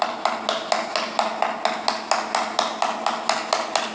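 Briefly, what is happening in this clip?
A series of sharp, evenly spaced clicks or taps.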